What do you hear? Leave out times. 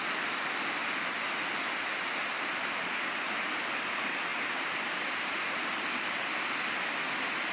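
Tiered waterfall splashing down over rock ledges: a loud, steady rush of falling water.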